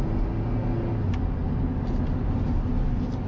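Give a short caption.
Steady low rumble of a 2000 Honda Accord LX on the move, heard from inside the cabin: its 2.3-litre four-cylinder engine and road noise. A few short sharp clicks come through here and there.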